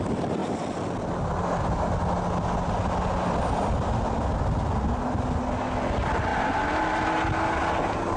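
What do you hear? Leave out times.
Pagani Huayra's twin-turbo V12 running at highway speed alongside the camera car, under steady road and wind noise.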